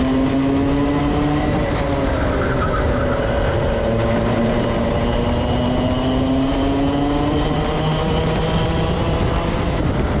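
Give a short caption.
Two-stroke racing kart engine at race pace.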